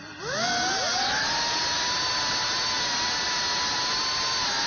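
FPV quadcopter's brushless motors and propellers whining. The whine drops away as the throttle is cut at the start, climbs back in pitch within about a second as the throttle comes up, then holds a steady high pitch.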